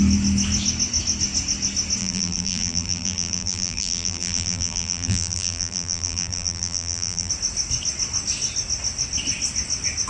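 A cricket chirping steadily, a faint high-pitched trill pulsing about eight times a second.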